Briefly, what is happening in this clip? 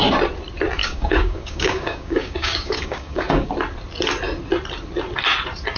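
Close-miked chewing, and the crackle and snap of cooked shrimp shells being peeled off by hand, in many short irregular clicks.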